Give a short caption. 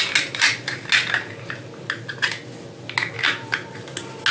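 Handling noise close to the microphone: a run of quick, irregular clicks and scrapes from small objects being handled.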